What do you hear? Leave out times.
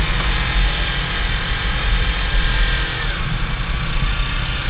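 Kawasaki Ninja 300 parallel-twin engine heard from the riding bike.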